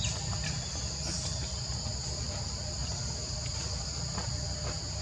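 Steady, high-pitched chorus of forest insects, two even pitches held without a break, over a low steady rumble.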